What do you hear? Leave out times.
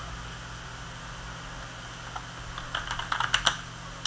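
Typing on a computer keyboard.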